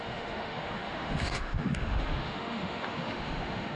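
Small stream running over stones: a steady rush of water. Two short knocks come about one and one and a half seconds in.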